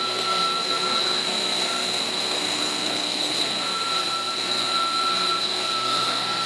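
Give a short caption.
Puffed corn snack production line running: loud, steady machinery noise with a constant high whine and a steadier mid-pitched tone.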